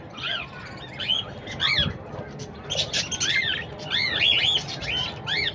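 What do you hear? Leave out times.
A flock of budgerigars chattering, many short rising-and-falling chirps and squawks overlapping all the time.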